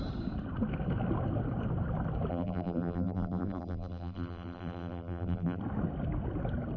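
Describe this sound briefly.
Scuba diver's regulator breathing, heard underwater.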